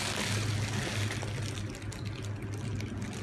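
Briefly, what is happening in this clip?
A plastic bag and plastic glove crinkle and rustle in irregular bursts, with wet squishing, as marinated meat is packed into the bag and pressed to push out the air.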